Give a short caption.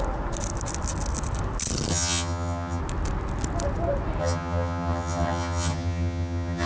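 Handling noise on a small camera at ground level: scrapes, clicks and knocks as something touches and shifts it, over a steady wind rumble on the microphone.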